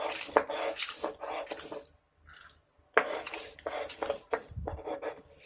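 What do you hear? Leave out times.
Dried red chillies being ground on a shil-nora, a flat grinding stone with a cylindrical roller: rapid back-and-forth rolling and scraping strokes of the roller over the stone.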